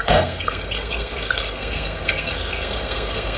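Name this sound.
knock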